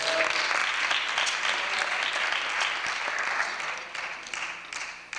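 Audience applauding, starting all at once and thinning to scattered claps over the last second or two.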